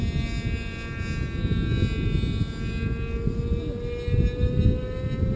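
Rossi .53 two-stroke glow engine with a tuned pipe, powering a model airplane in flight: a steady high-pitched whine whose pitch creeps upward toward the end. A low rushing noise runs underneath and grows louder near the end.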